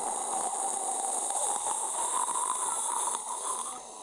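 A long whistled note blown through pursed lips, a single steady tone with breathy hiss. Its pitch creeps slightly upward before it fades out near the end.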